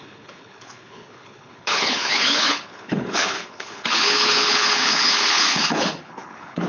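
Cordless drill running in two bursts: a short one about one and a half seconds in, its pitch dipping and recovering as it loads up, then a longer steady run about three and a half seconds in. Light knocks from handling fall between the two bursts.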